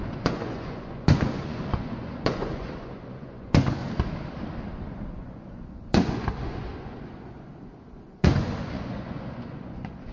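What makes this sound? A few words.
fireworks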